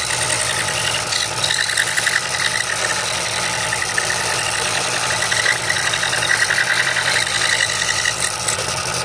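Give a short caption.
Scroll saw running steadily, its blade stroking rapidly up and down as it cuts a fretwork pattern in thin wood, with the motor's low hum underneath.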